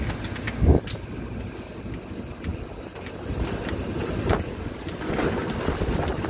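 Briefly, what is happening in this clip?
Sandstorm wind gusting and buffeting the microphone in a steady low rush.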